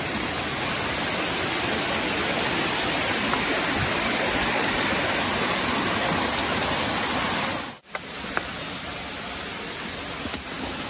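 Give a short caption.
Waterfall water rushing in a steady roar.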